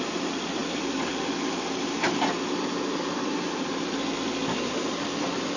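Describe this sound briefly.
JCB tracked excavator's diesel engine running steadily at close range.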